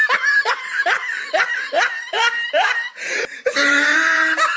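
A person laughing hard in a quick run of short 'ha' bursts, about three a second, breaking into a longer drawn-out laugh near the end.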